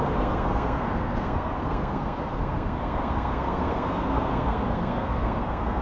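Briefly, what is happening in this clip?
Street traffic noise.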